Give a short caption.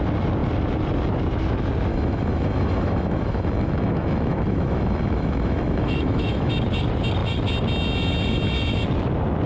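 Gatoma 200 motorbike engine and road noise while riding.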